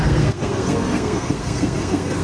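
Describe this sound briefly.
An engine running steadily with a low hum.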